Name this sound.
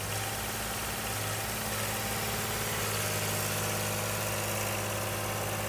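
trencher engine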